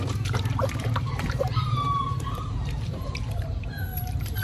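A puppy being scrubbed with soap in a plastic tub of water: wet rubbing and light splashing. Two short, high animal cries come about two and four seconds in.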